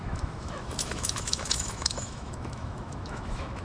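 A leashed dog moving about on asphalt: a quick run of light clicks and taps about a second in, lasting about a second, with a brief thin high ringing among them, over a steady low rumble.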